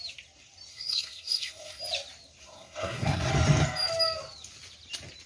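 Domestic chickens: chicks peeping with short high falling chirps, then a rooster crowing for about a second and a half, starting about three seconds in.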